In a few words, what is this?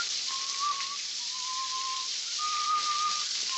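whistling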